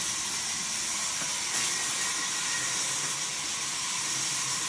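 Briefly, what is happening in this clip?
Vertical band saw running and ripping planks lengthwise.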